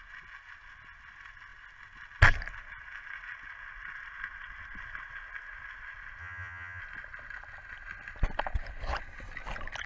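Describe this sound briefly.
Underwater sound picked up by a diver's camera.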